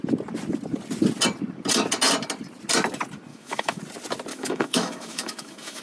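Scuffing footsteps on a stone-tiled porch and the handling of a straw broom and dustpan, with several sharp knocks, the loudest about one and a half seconds in.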